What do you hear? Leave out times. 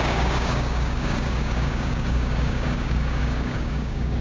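Steady low hum of idling truck and boat engines.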